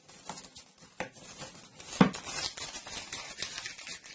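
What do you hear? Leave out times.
Glued paper pattern being peeled and torn off a scroll-saw-cut plywood fretwork panel: uneven bursts of ripping and rustling paper with a few short pauses.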